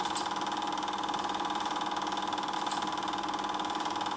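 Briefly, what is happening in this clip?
A steady machine-like hum, unchanging in pitch and level.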